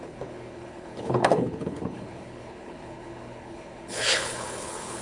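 A short clatter of a plastic body and tools being handled about a second in, then about four seconds in an airbrush sprays a hissing burst of air and paint that holds for over a second and cuts off sharply. A steady low hum runs underneath.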